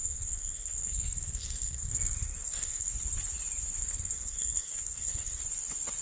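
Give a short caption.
Steady high-pitched chorus of insects.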